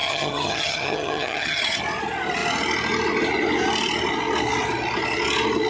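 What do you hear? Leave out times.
Swaraj tractor diesel engines running hard under heavy load as one tractor drags the other in a tug-of-war, with tyres scrubbing on the paved road.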